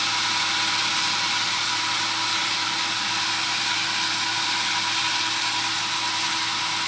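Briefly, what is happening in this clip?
Massey Ferguson 9895 combine harvester running steadily while cutting and threshing wheat: a constant machine hum with several steady whining tones over a broad rushing noise.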